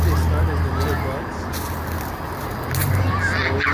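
Outdoor background with a steady low rumble and faint voices, and a short loud honk near the end.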